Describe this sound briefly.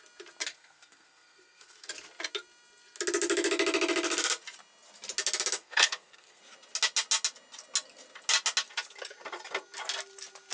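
Wooden wedges being worked in to pry the pegged back panel off an antique wooden chest.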